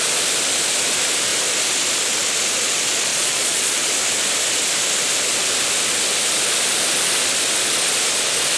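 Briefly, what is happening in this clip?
Steady rushing wind noise: airflow over a camera mounted on a DG-100 sailplane in gliding flight, with no engine.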